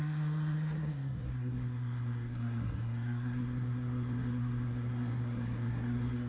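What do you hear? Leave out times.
Boat's outboard motor running at speed. Its engine note climbs slowly.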